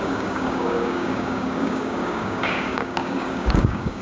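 Steady background hum of the room, like ventilation running, with a short scrape, a few light clicks and a dull thump near the end.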